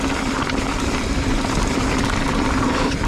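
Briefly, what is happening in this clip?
Mountain bike descending a dirt and gravel trail: knobby tyres rolling and crunching, the bike rattling, and wind buffeting the camera microphone.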